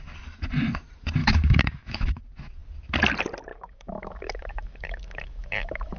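Water splashing and gurgling against a camera plunged under the surface, with a muffled underwater churning and rumble. Irregular loud surges in the first two seconds and again about three seconds in, then it settles into a steadier churn.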